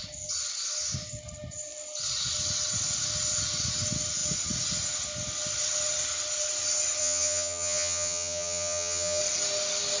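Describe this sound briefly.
Stadler Euro6000 electric locomotive pulling a container train away and past, with a steady hiss, a steady whine and a lower whine rising as it gathers speed.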